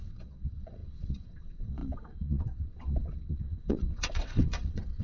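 Water lapping against a small boat's hull under a steady low rumble, with a few sharp knocks and rattles about four seconds in as a caught fish is handled on the bow.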